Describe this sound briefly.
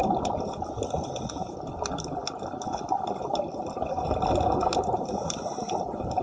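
Underwater.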